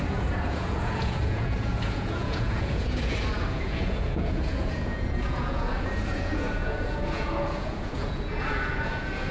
Walking in the station, Exit of the station, A beggar is singing, Binaural recording, Zoom H6+ Soundman OKM II
Jing'an, Shanghai, China, 23 November 2013